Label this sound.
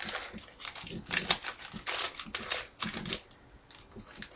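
plastic packaging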